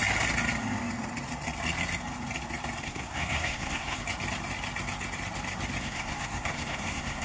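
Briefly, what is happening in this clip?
1969 Chevrolet C50 truck engine running, mostly at a steady idle.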